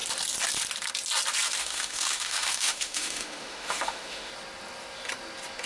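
Wrapper of a trading card pack being torn open and crinkled by hand, a dense crackling that runs for about three and a half seconds, then a few light handling clicks and quiet.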